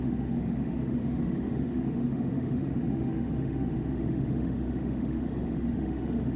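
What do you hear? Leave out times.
Mini excavator's diesel engine running steadily as the arm swings and digs, heard from the operator's cab.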